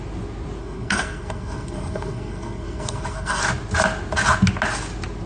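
Plastic clicks and knocks from handling a portable blender's plastic bottle and lid: one sharp tap about a second in, then a cluster of clicks and rustling a little past halfway.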